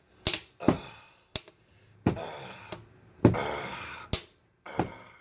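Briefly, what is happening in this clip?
Snap-on lid of a plastic pail being pried off by hand: a series of sharp plastic snaps and cracks as the rim pops free, about six in all, with stretches of creaking plastic between them.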